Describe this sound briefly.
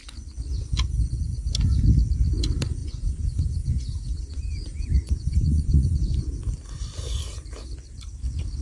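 Close-up chewing, with sharp clicks and mouth smacks, of a person eating fresh fruit. A low rumble of wind on the microphone swells and fades several times.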